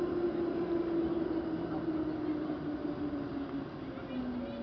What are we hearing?
Soundscapes > Urban
Tram moving near station